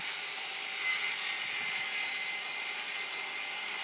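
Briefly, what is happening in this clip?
Table saw running, with a louder, high-pitched whine while the blade cuts through wood.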